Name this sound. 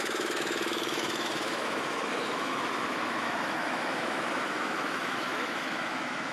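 vehicle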